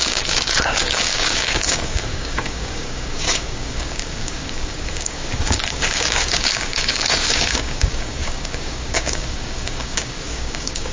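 Thin plastic penny sleeves crinkling and rustling as trading cards are handled and slid into them, with scattered short, sharp crackles, the loudest about halfway through.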